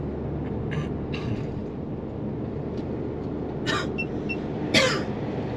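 Steady low road and engine hum inside the cabin of a SsangYong Torres with its 1.5-litre turbo petrol engine, cruising at about 50 km/h. A person clears their throat a few times, loudest about five seconds in.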